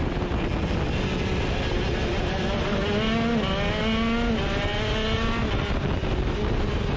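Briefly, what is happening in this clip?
Shifter go-kart's two-stroke engine at racing speed, its pitch climbing in four spells of hard acceleration, one of them in several quick steps as it shifts up through the gears. A steady rushing noise runs underneath.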